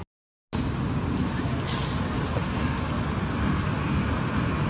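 Steady low rumbling outdoor background noise, with a few faint clicks. The sound cuts out completely for about half a second just after the start.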